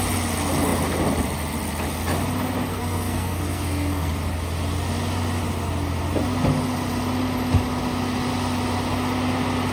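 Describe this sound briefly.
Komatsu PC450LC excavator's six-cylinder diesel engine running steadily under digging load, with scattered knocks and clatter of rock against the bucket and tracks, more frequent in the first part.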